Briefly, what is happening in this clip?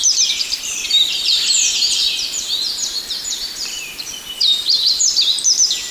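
Forest birds chirping in a dense chorus of many short, high, downward-sliding notes, coming in bouts with brief lulls between them.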